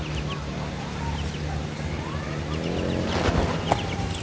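Chickens clucking faintly, with a few short high chirps scattered through.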